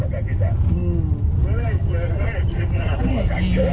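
Steady low rumble of a moving car, heard from inside the cabin, with indistinct voices talking over it.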